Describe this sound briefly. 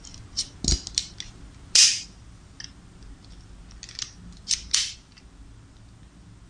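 Miniature metal toy pistol being handled, its parts worked by hand: sharp metallic clicks and snaps at irregular intervals.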